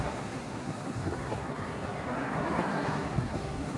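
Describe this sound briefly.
Water rushing and splashing along a sailboat's hull under sail, swelling and easing in waves, with wind buffeting the microphone.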